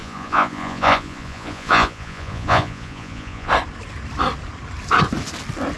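Wire-haired pointer sniffing hard with her nose in a truffle hole, short breathy huffs about once a second, with a few soft knocks near the end.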